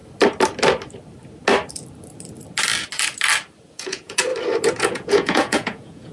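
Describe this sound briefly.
Plastic LEGO bricks clicking and clattering as pieces are picked from a loose pile on a tabletop and pressed onto a model, in irregular sharp clicks and knocks.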